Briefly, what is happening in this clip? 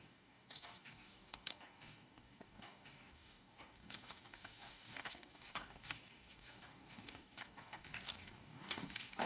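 Paper rustling and crinkling as a paper disc is handled and pressed down, with scattered sharp taps and clicks of wooden pieces on a wooden board.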